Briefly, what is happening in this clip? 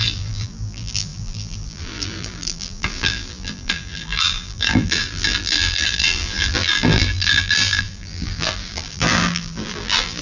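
Small metal parts and hand tools clinking and clicking in irregular clusters with short ringing, as brake line fittings are threaded and snugged into a master cylinder's ports.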